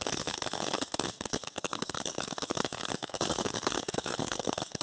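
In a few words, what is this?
firework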